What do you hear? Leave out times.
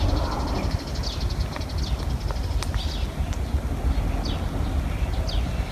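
Birds calling.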